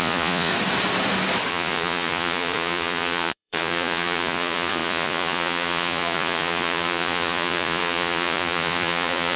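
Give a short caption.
Rushing, churning white water of a river-rapids raft ride, a steady loud wash of water noise.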